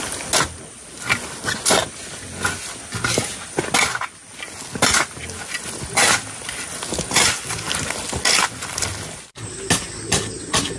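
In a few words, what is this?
shovel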